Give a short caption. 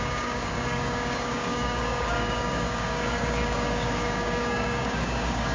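Heavy eight-wheel tipper truck's diesel engine running steadily, its body raised and tipping out a load of earth.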